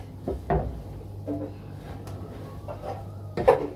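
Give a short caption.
Dishes and cooking utensils clinking and knocking: about ten separate sharp knocks spread through.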